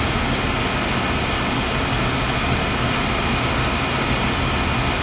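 Steady mechanical drone with a low hum, even and unchanging, with no separate sounds standing out.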